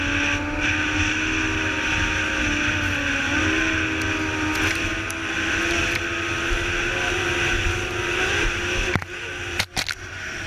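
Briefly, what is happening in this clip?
Racing tri-hull boat's engine running hard at speed, heard from on board, with the rush of wind and spray on the microphone.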